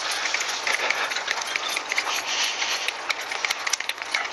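Bicycle rolling along wet tarmac: a steady tyre hiss with frequent small metallic clinks and rattles from the bike and its fittings.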